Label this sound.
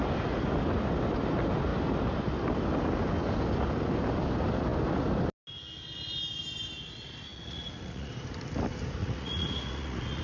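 wind noise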